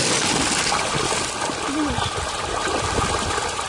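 A crowd of farmed pangasius catfish churning and splashing at the pond surface in a feeding frenzy. The splashing is loudest right at the start and settles within about a second into steady continuous splashing.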